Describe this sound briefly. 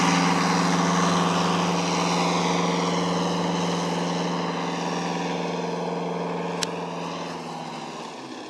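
Engine and propeller of a large radio-controlled Tiger Moth biplane model.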